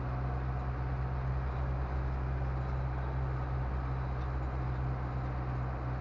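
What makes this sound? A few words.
tractor engine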